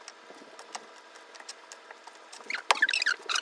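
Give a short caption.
Sticky bread dough being pinched off and set on a plastic kitchen scale with disposable-gloved hands: scattered soft clicks and taps.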